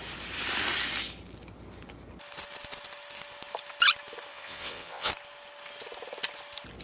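Light eating noises from a large serving ladle in a bowl of food: a short rustling scoop about half a second in, then a few sharp clicks and taps of the ladle against the bowl, with a faint steady hum underneath.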